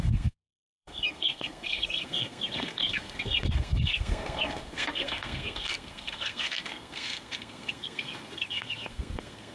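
A brood of young chicks peeping: many short, high chirps, each falling in pitch, in a busy overlapping stream, with a few light clicks among them.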